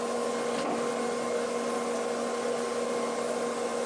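Steady electrical hum holding a few fixed pitches, with one light click about a second in as a bracelet's hook clasp is worked by hand.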